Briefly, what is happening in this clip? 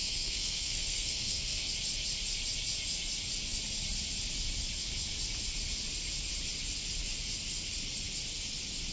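A summer chorus of insects, a steady shrill hiss pulsing rapidly and evenly, with a faint low rumble underneath.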